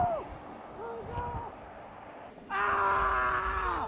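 A man's voice cries out briefly at the start, then near the end a man lets out one long, steady yell held for more than a second, with a low rumble beneath it.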